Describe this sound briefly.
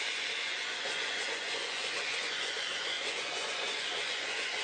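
Gas torch burning with a steady hiss as its flame heats a perforated steel basket of electrical contacts to melt the solder off the silver contact points.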